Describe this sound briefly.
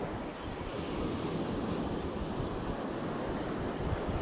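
Spinning reel being cranked hard against a hooked, running fish, its gears and line giving a steady, dense whirr close up. Wind buffets the microphone and surf washes underneath.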